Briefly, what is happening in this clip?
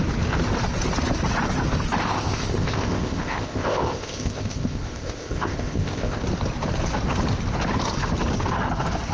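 Wind buffeting an action camera's microphone on a descending mountain bike, with the tyres rolling over dirt and the bike rattling and clicking over the bumps of the trail.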